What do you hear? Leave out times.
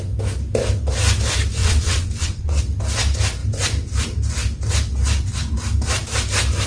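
Badger hair shaving brush rubbing sandalwood glycerin soap lather onto the face, a faint soft scrubbing in quick repeated strokes.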